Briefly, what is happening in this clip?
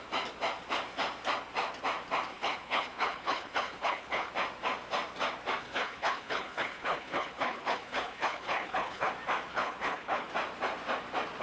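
Chesapeake and Ohio 614, a 4-8-4 steam locomotive, working under steam.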